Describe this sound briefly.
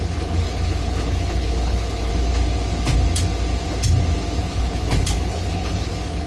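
Tower crane running, heard from the operator's cab: a steady low electric-drive drone with a few steady tones above it. Several sharp clicks stand out.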